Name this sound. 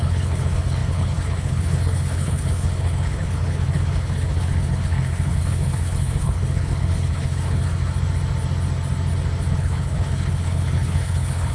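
truck engine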